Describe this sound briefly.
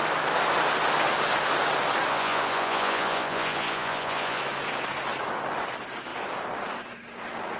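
Motorcycle ridden at speed with heavy wind rush on the helmet microphone, its engine note falling as it slows to a stop.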